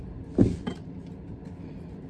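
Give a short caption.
Kitchen knife cutting a carrot on a wooden cutting board. Single chops come first.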